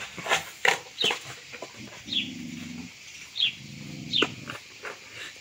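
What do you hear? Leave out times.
A small dog mouthing, chewing and pushing a red rubber toy about on dirt and gravel: irregular small clicks, scuffs and snuffles.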